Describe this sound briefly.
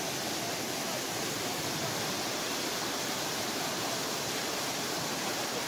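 Mountain stream rushing steadily over rocks and boulders, an even, unbroken water noise.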